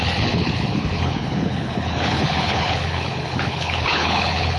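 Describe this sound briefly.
Diesel engine of a scrap-handling grapple crane running steadily, with a few sharp knocks scattered through.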